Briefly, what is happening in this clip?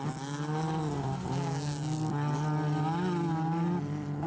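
Classic Lada race car engine revving hard on a dirt autocross course, its pitch climbing and dropping again and again as it accelerates and slows.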